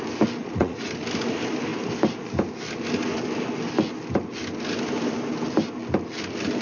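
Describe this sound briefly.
Hand hammer striking red-hot iron on an anvil.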